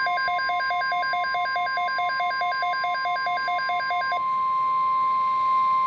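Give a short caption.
NOAA Weather Radio alert.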